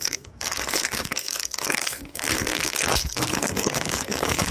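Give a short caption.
Plastic wrapper crinkling and rustling in irregular bursts.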